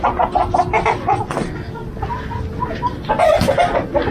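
Caged chickens clucking in a quick run of short calls, then a louder burst of calls about three and a half seconds in.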